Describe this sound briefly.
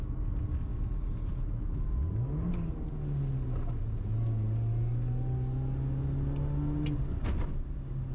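R53 Mini Cooper S's supercharged four-cylinder engine pulling on a test drive.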